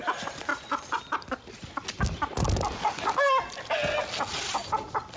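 Rooster clucking in quick short notes, about five a second, with one longer squawk that bends up and down about three and a half seconds in. A loud, short rasping burst of handling noise a little over two seconds in.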